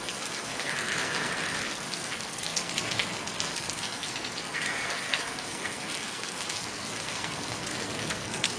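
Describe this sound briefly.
Heavy rain pouring steadily on a wet street during a storm, a dense even hiss. It is broken by a few short pitched sounds.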